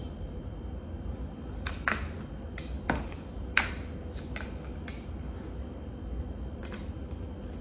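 Slime being worked by hand and with a plastic stick in a plastic bowl: scattered sharp clicks and taps, the louder ones coming between about one and a half and four seconds in.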